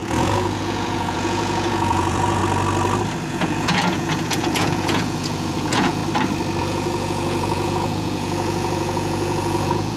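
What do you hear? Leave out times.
JCB 3DX Eco backhoe loader's diesel engine running steadily under working load as the backhoe digs.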